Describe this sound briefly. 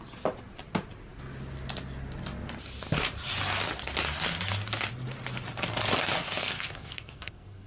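Hands handling a laptop's cardboard box and its packed parts.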